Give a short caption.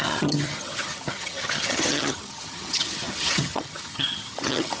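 Breath hissed in and out through the mouth, with mouth noises and scattered clicks and a few low knocks, from a person reacting to the burn of a super-hot chili chip.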